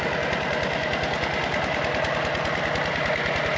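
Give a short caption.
Single-cylinder diesel engine of a Kubota RT120 walking tractor running under load in deep mud, a rapid, even chugging whose note changes a few times.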